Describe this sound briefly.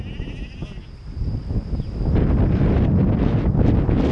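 Sheep bleating a few times over a steady low rumble.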